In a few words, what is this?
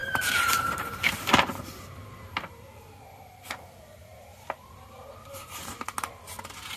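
siren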